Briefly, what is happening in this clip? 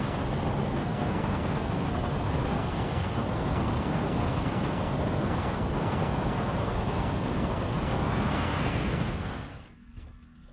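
Motorboat running at speed across the bay.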